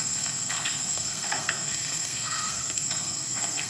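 Light, scattered knocks of long-tailed macaques' feet and hands on a corrugated metal roof, over a steady high hiss. A short high call sounds about two and a half seconds in.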